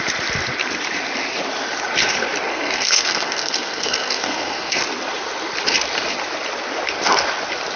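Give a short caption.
Shallow river water running steadily.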